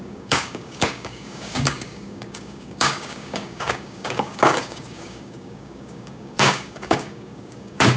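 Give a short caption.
Clear plastic packaging of a new shower curtain and its rings being handled and opened, with scattered sharp crinkles and clicks.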